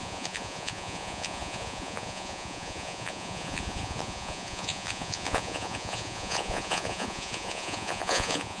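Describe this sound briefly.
Heavy rain falling steadily on a flooded street.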